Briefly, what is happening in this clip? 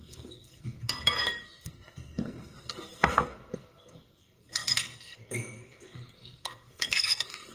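A metal spoon scraping and clinking against a bowl as shredded cabbage is stirred into a yogurt-and-mayonnaise dressing, in about five separate strokes with short pauses between them.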